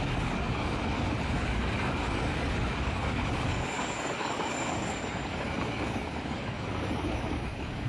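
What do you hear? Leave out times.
Long train of empty coal hopper wagons rolling past on the rails: a steady rumble and clatter of wheels on track.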